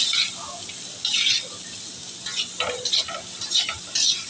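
Spatula scraping and tossing chopped carrots and cabbage around a steel wok in quick, irregular strokes, about two a second, over the sizzle of stir-frying.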